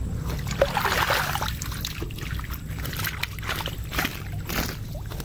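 Water sloshing and streaming off a mesh keepnet holding caught tilapia as it is lifted out of shallow water. Irregular splashes and rustles sound over a steady low rumble.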